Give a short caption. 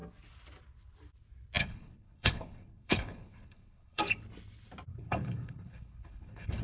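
Old wooden feeder boards being knocked loose with a steel crowbar and hammer: a string of sharp knocks.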